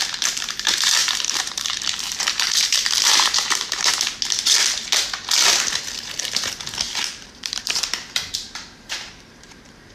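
Cellophane wrapper of a trading-card cello pack crinkling and tearing as it is opened, a dense run of crackles that thins to a few scattered clicks near the end.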